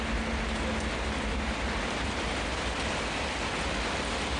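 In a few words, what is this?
rain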